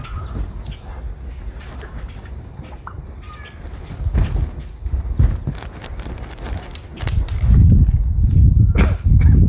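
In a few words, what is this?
trampoline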